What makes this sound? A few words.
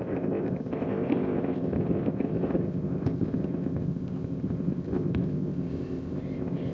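wind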